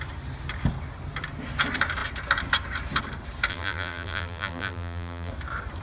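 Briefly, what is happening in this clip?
Metal cable connectors clicking and rattling as they are pushed and screwed onto a unit's connector panel, in quick irregular clusters.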